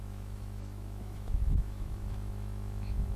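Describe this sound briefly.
Steady low electrical hum.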